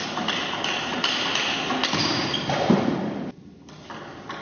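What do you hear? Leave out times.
Table tennis rallies: the ball clicks off the paddles and bounces on the table in quick runs of hits, with short pauses between points.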